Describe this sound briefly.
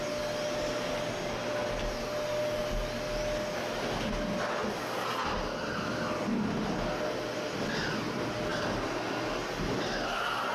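Canister vacuum cleaner running steadily as its nozzle is worked over the floor.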